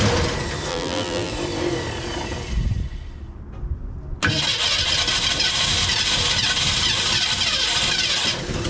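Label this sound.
car engine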